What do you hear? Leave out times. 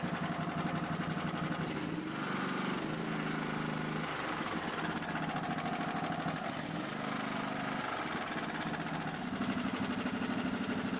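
Kohler V-twin engine of a Husqvarna YTH180 lawn tractor, just started, running.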